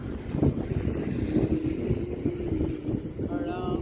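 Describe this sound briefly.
Wind rumbling on the microphone over passing road traffic, with a steady wavering hum through most of the stretch.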